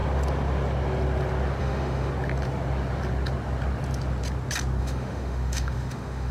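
A steady low outdoor rumble with a scatter of small clicks and taps as gear is handled. The sharpest click comes a little before four and a half seconds in.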